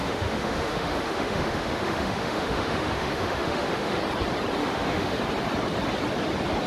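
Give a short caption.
Steady rush of a mountain river churning through a rocky gorge below.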